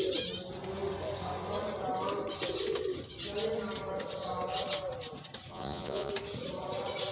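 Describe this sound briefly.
Fantail pigeons cooing over and over in low, rolling calls, with many short, high chirps of small birds mixed in.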